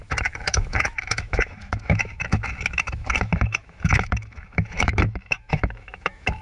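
Ratchet strap being worked by hand: a quick, irregular run of sharp metallic clicks from the ratchet buckle, over a low steady hum.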